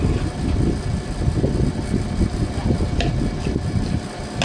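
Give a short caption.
Steady low rumbling background noise, with a few light clicks and taps as a bowl and a plastic container are handled while filling is mixed by hand.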